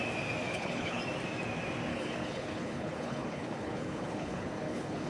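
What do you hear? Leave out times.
ICE high-speed train rolling slowly along a station platform.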